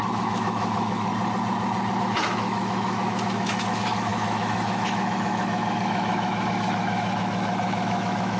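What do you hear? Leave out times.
Bugatti Veyron Super Sport's quad-turbocharged W16 engine idling steadily.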